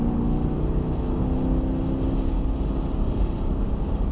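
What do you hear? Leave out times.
Chevrolet Camaro SS's 6.2-litre V8, heard from inside the cabin at track speed. Its pitch rises and falls again and again as it accelerates, lifts and shifts through the corners, over steady wind and road noise.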